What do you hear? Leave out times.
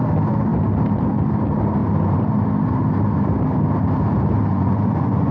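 Jet boat engine running at a steady speed: a continuous low drone with an even hiss over it and no revving.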